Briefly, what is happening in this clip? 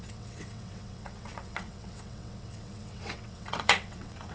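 Scattered small clicks, knocks and rubbing as hands handle and fit an RC monster truck's wheel and tyre on a workbench.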